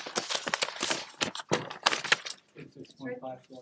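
Rummaging noises: a rapid, irregular run of clicks, knocks and rustles as things are shuffled about in a search for a calculator. It thins out after about two and a half seconds, and faint speech follows near the end.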